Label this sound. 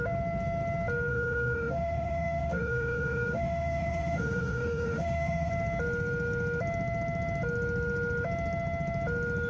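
crossing alarm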